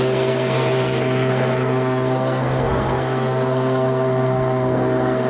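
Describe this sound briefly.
Stihl two-stroke handheld leaf blower running steadily: a constant engine tone under a rush of air.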